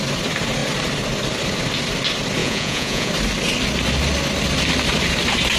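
Diesel engine of a heavily loaded Mitsubishi Fuso truck labouring up a slippery mud slope, heard at a distance as a steady noise, with a low rumble coming in about three and a half seconds in.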